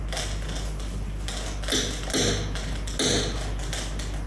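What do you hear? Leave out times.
Light, irregular clicking and tapping.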